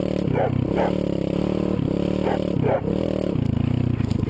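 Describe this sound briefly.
Zongshen 125cc single-cylinder four-stroke pit bike engine under way, revving up and falling back many times as the rider works the throttle, with a run of short, quick blips in the later part.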